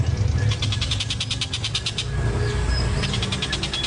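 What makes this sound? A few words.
dollarbird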